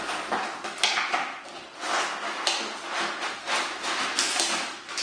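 Stiff clear plastic packaging crackling and rustling as it is handled and pried apart, with scattered sharp clicks and taps.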